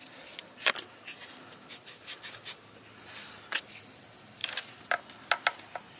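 Handling noise: scattered light clicks, taps and rubbing as hands and a camera brush against an engine's hoses and wiring loom.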